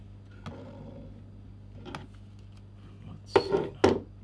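Two light clicks of small metal parts being handled on a desk, then two short, loud vocal sounds close together near the end.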